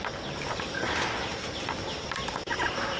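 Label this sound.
insects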